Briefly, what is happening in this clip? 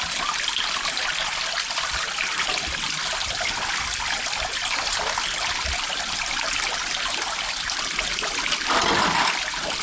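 Water trickling steadily.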